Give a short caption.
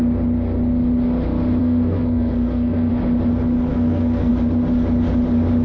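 Steady motor drone holding one constant pitch, with rushing wind noise underneath, from the speedboat's engines and the chasing FPV drone's motors.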